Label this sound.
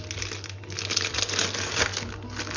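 plastic wrapper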